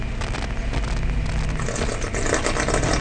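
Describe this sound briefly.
A wine taster's slurp.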